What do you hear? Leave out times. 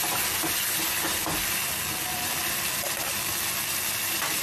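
Tomatoes, cumin and curry leaves sizzling in hot oil in a steel kadhai while being roasted, with a metal spoon scraping and clicking against the pan several times as they are stirred.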